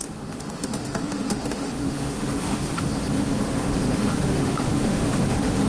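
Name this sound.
keyboard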